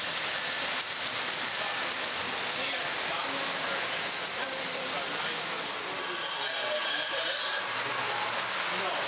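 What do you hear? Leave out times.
O scale model trains running on the layout, a steady, loud noisy wash without breaks, with a crowd talking faintly underneath.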